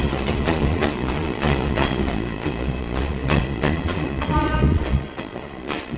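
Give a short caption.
The nose-suspended (tsurikake) traction motors of Izuhakone Railway's Kode 165 electric car give a gear whine that climbs in pitch again and again as the car accelerates away, hauling a 5000-series EMU. Wheels clatter over rail joints and points underneath.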